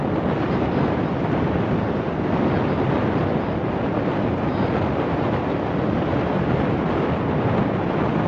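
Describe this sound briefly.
Steady loud rush of wind buffeting the microphone on a moving motorcycle, with the motorcycle's running engine blended into the noise.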